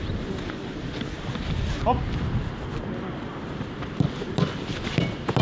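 Footballs kicked hard in a shooting drill: four sharp thuds about half a second apart in the last two seconds, over steady low background noise. A brief shouted call comes about two seconds in.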